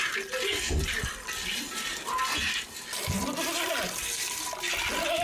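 Cow being milked by hand: streams of milk squirting into a metal pot, a hissing stroke about once a second. A farm animal calls twice in the background, in the second half.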